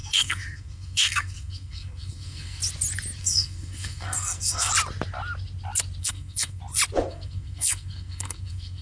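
Scattered short, sharp, squeaky bird chirps at irregular intervals, over a low steady hum.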